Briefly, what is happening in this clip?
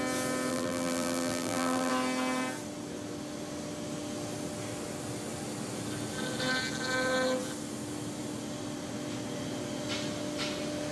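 Five-axis CNC router's HSD HS 652 spindle whining steadily as its tool cuts a wooden impeller, a whine of several tones over cutting noise.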